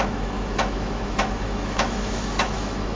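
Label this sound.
ticking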